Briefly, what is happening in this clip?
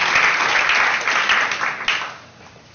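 Audience applauding a comedian's introduction.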